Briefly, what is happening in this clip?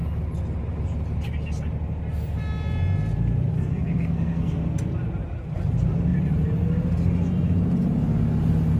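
Rapid-transit bus engine running while under way, heard from inside the passenger cabin.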